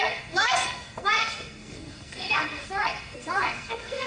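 Children's high-pitched voices calling out in several short cries that rise and fall in pitch, with no clear words.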